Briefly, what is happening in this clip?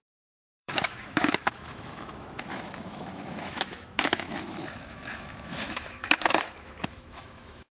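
Skateboard wheels rolling on asphalt, broken by sharp cracks of the tail popping and the board slapping down on landings during flatground tricks.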